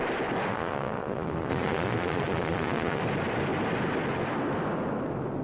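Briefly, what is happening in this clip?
Sustained machine-gun fire and other gunfire, a dense continuous clatter that changes abruptly at several points.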